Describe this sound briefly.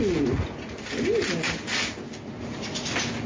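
Gift bag and paper rustling and crinkling as a present is unpacked, in several short bursts.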